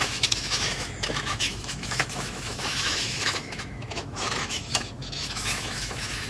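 Pages of a paperback colouring book being flipped and handled: faint paper rustling with a few light flicks as the pages turn.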